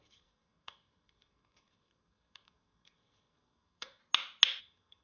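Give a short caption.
Blows seating a hand-forged steel pickaroon head onto its wooden handle.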